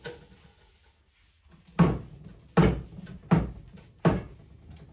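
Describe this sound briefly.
Bowling-ball spinner motor running with a steady hum while the ball is sanded by hand.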